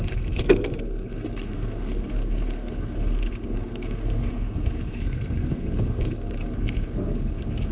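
Wind buffeting the microphone of a GoPro Hero 6 action camera on a moving bicycle, mixed with the steady noise of knobby tyres on asphalt. Scattered light ticks and rattles from the bike run through it, one a little sharper about half a second in.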